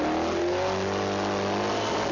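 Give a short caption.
1970 Chevy pickup's engine revving up and falling back again and again under hard acceleration and braking, heard from inside the cab, with tires squealing at times through the turns.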